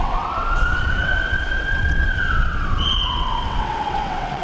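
Gendarmerie vehicle's siren on a slow wail. The pitch rises for about two seconds, falls slowly for the next two, and starts rising again near the end, over a low rumble.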